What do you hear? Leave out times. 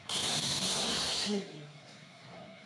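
Pressure washer running, its jet hissing as it sprays water onto a window air conditioner's coil fins and fan housing. The spray stops and starts again several times.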